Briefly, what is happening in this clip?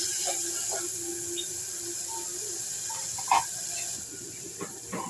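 Spices frying in hot oil in a metal pot, sizzling steadily; the sizzle picks up as a spoonful of paste is added.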